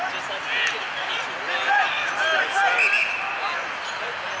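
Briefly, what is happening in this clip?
Players calling and shouting across an Australian rules football ground, with occasional thuds of the ball.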